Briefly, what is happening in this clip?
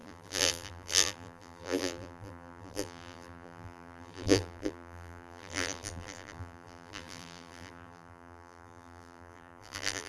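A vehicle passes.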